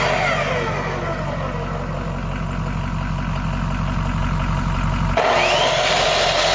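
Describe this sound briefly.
Electric chop saw run off a power inverter: its motor winds down with a falling whine after being switched off.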